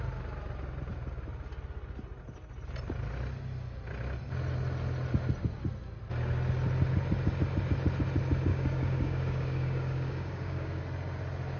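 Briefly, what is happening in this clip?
Farm tractor engine running steadily, with the sound changing abruptly several times. It grows louder.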